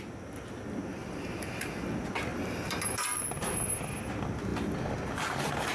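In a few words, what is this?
cordless drill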